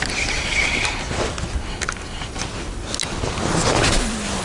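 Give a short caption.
A cast with a spinning rod and reel: a sharp click.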